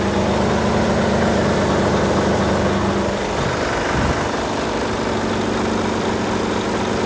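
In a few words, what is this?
truck engine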